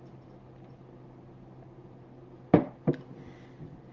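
A drinking glass set down on a wooden table: two sharp knocks about a third of a second apart, near the end, over a faint steady hum.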